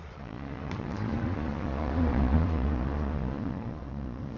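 Homemade compressed-air engine, a small single-cylinder engine converted to run on compressed air and exhausting through a homemade PVC muffler, running with a steady hissing whir. It builds up over the first two seconds, then eases off slightly.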